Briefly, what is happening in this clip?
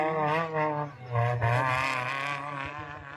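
Engine of a tubular-frame Suzuki Katana 4x4 off-road build revving hard as it climbs a steep dirt hill.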